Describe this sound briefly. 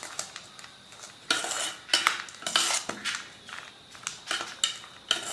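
Metal spoon scraping and clinking against a stainless-steel pan in irregular strokes as cooked rice is stirred and mixed in.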